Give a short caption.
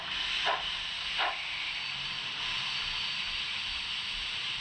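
H0 model train running along the layout, heard from on board.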